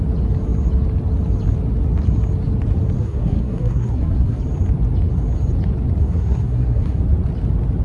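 Outdoor ambience of a city park: a steady low rumble dominates, under a faint steady hum. A short high-pitched peep repeats a little more than once a second and stops about two-thirds of the way in.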